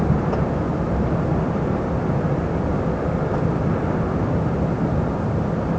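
Heavy truck cruising at motorway speed, heard from inside the cab: a steady engine drone mixed with tyre and road noise.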